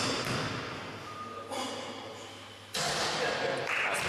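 A basketball bounced a few times on a wooden gym floor in the pre-shot dribbles at the free-throw line, each thud echoing in the hall. A steady hissy noise comes in near the end.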